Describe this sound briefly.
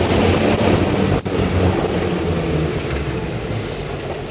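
Freightliner M2 rear-loader garbage truck driving, heard from its rear riding step: the engine running under a steady hiss of tyres on wet pavement.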